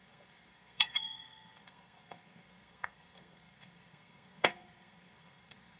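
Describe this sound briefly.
Hard clear plastic press-mould pieces clicking and knocking against each other and the wooden tabletop while clay is pressed into the mould. There are three louder clacks with a short ring.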